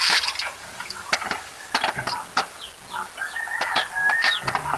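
Chickens clucking in the background, with a few short, light knocks and clinks of a ladle and container at the cooking pot.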